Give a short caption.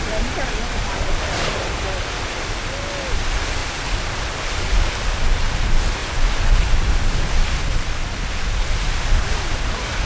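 Castle Geyser erupting in its water phase: a steady, dense rushing of the water column and steam from its cone.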